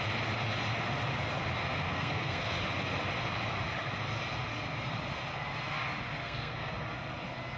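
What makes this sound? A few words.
kart engines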